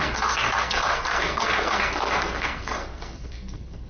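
A small congregation clapping, the irregular claps thinning out and fading away about three seconds in.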